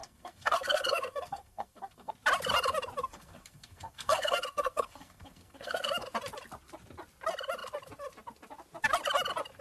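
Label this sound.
turkey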